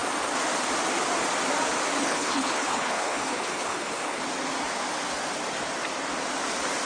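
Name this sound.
waterfall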